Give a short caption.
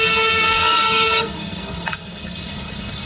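Diesel locomotive's multi-tone horn.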